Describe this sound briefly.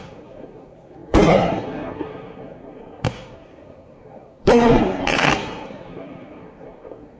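A 0.8-inch, 15-shot Roman candle firing.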